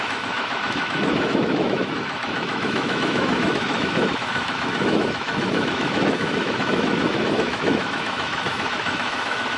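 Kubota ZT140 single-cylinder diesel engine of a two-wheel walking tractor running steadily, its note swelling and easing several times as it labours to pull a loaded rice trailer through sticky mud.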